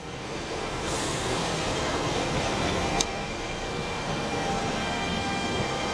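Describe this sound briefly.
FS Class E.464 electric locomotive at the rear of a push-pull train, its equipment running steadily as the train starts pulling away.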